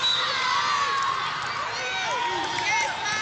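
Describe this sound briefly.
Indoor volleyball rally in a large hall: the ball being struck.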